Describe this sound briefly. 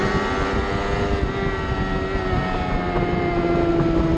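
Sport motorcycle engine at highway speed, its pitch falling and rising with the throttle.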